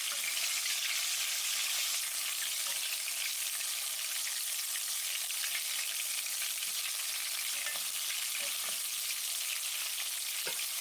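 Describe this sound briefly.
Battered chicken pieces deep-frying in hot oil in a pot: a steady, dense sizzle, stirred now and then with a slotted spoon.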